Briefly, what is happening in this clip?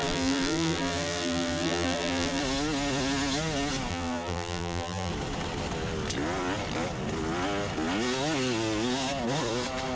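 Yamaha YZ250 two-stroke single-cylinder motocross engine being ridden hard. It revs up and falls back again and again, the pitch climbing and dropping with the throttle and gear changes.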